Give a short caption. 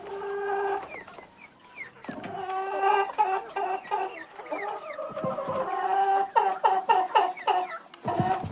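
Hens clucking in many short, overlapping bursts. Later comes one long held call.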